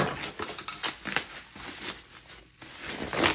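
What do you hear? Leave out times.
Packaging rustling and crinkling as it is handled, in irregular bursts with small clicks.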